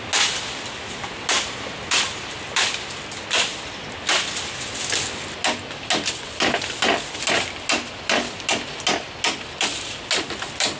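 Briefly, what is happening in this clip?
A knife blade chopping at a green bamboo pole, trimming off its side branches with sharp knocks. A few spaced strikes come first.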